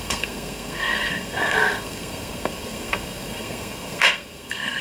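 A sign-language storyteller's hand movements make a few faint clicks and one sharp, loud slap about four seconds in. Short wordless vocal sounds come from her mouth as she signs, once before the slap and once after it.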